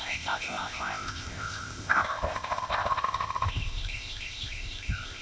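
An Osceola wild turkey gobbler gobbling about two seconds in, a loud rattling call lasting about a second and a half. Around it, other short, high, falling bird notes repeat several times a second.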